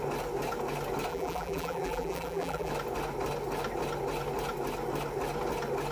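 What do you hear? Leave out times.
Domestic electric sewing machine running steadily, sewing a zigzag stitch through layered fabric.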